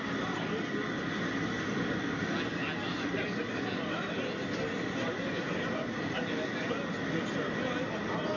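Indistinct chatter of several people, no words standing out, over a steady rushing background noise.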